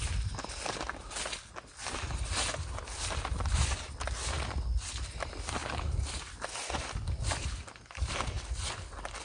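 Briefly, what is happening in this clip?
Footsteps of a person in waterproof rubber boots walking at a steady pace over wet, muddy ground and grass.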